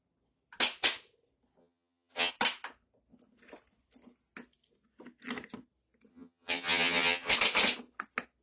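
Hard plastic toy kitchen pieces, a toy frying pan and play food, clacking and knocking together: a sharp double knock about half a second in, another a second and a half later, light taps, then a quick run of clatter about six and a half seconds in and one more loud knock near the end.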